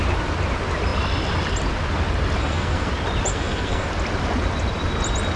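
Steady rush of a shallow riffled stream flowing, heard up close at water level.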